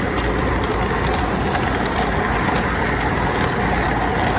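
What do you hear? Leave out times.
Model train cars rolling past on their track.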